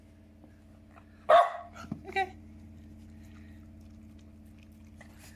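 A puppy barks once sharply, then gives a shorter, higher bark about a second later.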